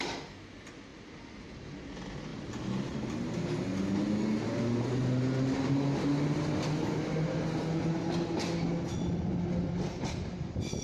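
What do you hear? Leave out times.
Island Line Class 483 electric train, ex-London Underground 1938 tube stock, pulling away from a station. Its traction motors whine, the pitch rising slowly as it accelerates.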